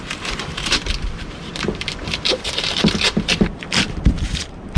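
Hook-and-loop (Velcro) strips on a camper's canvas skirt being pressed and rubbed along the edge of the bed base, an irregular run of crackling and scraping with canvas rustling, and a sharper knock about four seconds in.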